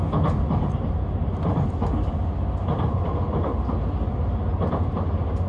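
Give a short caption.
Running noise of a JR Central HC85 series hybrid diesel express train heard from inside the passenger car.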